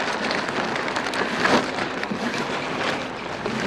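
Steady wind noise over the microphone as a P-Class dinghy's sail and rigging shake in the breeze, with scattered light clicks and taps, the clearest about one and a half seconds in.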